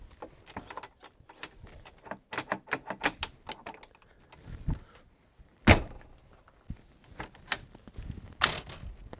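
RV entry door fitted with an aftermarket Onnais keypad lock being worked: the latch and handle click and rattle, and the door shuts with a loud thud about five and a half seconds in and again near the end. The rattle is one the installer is still not happy with after the install.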